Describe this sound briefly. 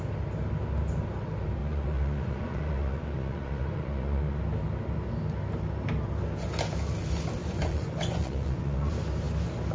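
Wooden spatula stirring and scraping through a pan of thick sauce.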